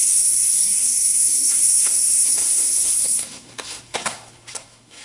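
Water running from a bathroom sink faucet over hands, a steady hiss that stops about three and a half seconds in. A few light knocks follow.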